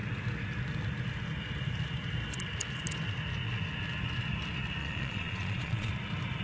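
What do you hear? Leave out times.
HO-scale model diesel locomotives running along the layout.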